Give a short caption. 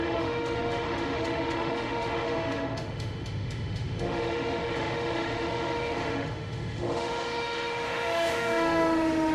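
Approaching diesel freight locomotive, led by GE B40-8W BNSF 530, with its engine rumbling. Its horn sounds the grade-crossing signal of two long blasts, a short one and a final long one.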